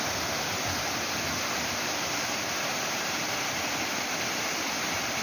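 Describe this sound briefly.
Artificial waterfall cascading over stacked rocks into a pond: a steady, dense rush of falling water.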